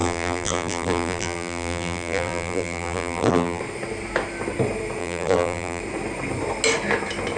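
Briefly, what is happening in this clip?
Metal wire-mesh skimmer clinking and scraping against a stone-coated pot as blanched dried peppers and eggplants are scooped out of the cooking water. The knocks are irregular.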